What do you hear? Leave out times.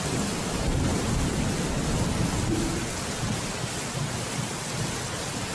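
Steady rain with low rumbles of thunder.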